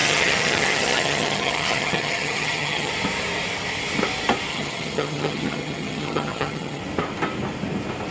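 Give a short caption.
Bulleid 'Battle of Britain' class steam locomotive passing close by with a loud hiss of steam.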